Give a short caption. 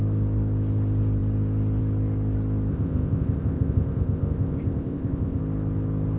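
A steady, high-pitched chorus of insects, with a steady low hum underneath.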